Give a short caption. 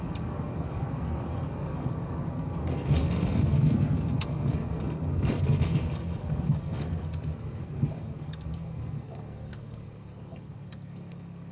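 A 1985 Cadillac Cimarron driving, heard from inside the cabin.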